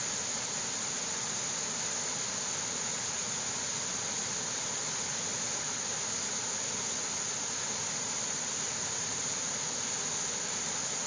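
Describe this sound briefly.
Cane Creek Falls, a wide waterfall cascading over rock ledges into a pool: a steady, unchanging rush of falling water.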